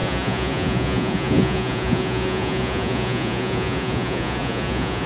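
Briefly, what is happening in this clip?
Steady rushing noise aboard a motor yacht underway, the drone of its engines mixed with its churning wake.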